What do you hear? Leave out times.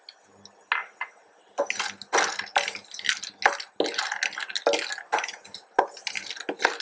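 A wooden spatula stirring cashews in a pan of hot ghee: irregular scrapes and knocks of the spatula against the pan, with the nuts clattering.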